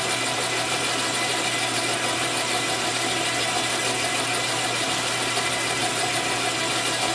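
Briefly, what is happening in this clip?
Metal lathe running steadily while taking a very light cut on a part in its chuck: an even mechanical whir with several steady tones from the headstock gearing.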